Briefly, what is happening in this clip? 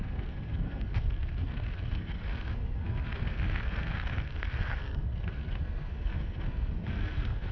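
Wind buffeting the microphone of a moving camera, with the hiss of tyres rolling over a wet, snow-dusted path underneath.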